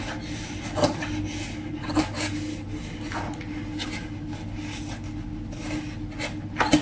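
Scissors snipping printed fabric in small, irregular cuts, faint, with a couple of slightly louder snips near the end.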